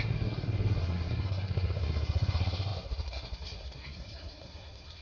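A low engine rumble, loudest for about the first three seconds and then fading.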